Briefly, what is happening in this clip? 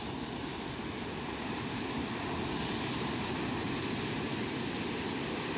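Ocean surf breaking and washing up a sandy beach.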